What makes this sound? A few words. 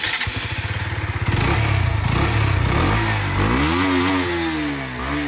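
motorcycle exhaust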